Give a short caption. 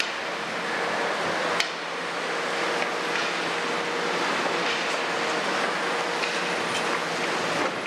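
Kobelco 350 excavator's Hino six-cylinder diesel running steadily under load as the machine lifts a full bucket of soil and swings it over a tipper truck.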